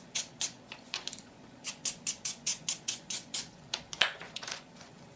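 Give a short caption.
Aerosol can of spray adhesive hissing in dozens of short bursts as glue is sprayed along the edge of a headliner panel.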